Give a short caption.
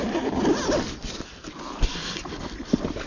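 A zipper being worked on clothing or a bag.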